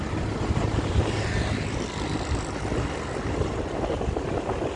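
Motorcycle engine running steadily at cruising speed, mixed with wind and road noise from the moving bike.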